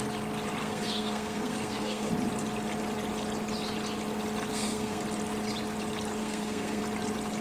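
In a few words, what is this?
hum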